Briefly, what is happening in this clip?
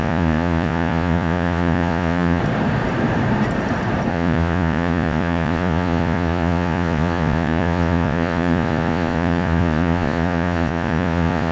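Steady drone of running air-conditioning plant machinery, even and unchanging, with a few faint light ticks from hand work on the unit.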